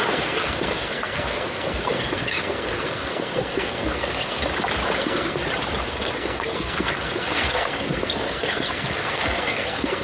lake Ekoln is full of tiny ice shards, chiming and jingling as they are being washed out on the beach.
recorded with Zoom H2n set directly on a rock, 2CH, windscreen. postprocessed with slight highpass at 80 Hz.
Svealand, Sverige, 9 February, 10:32